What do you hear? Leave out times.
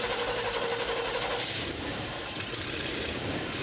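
Sports car engine running.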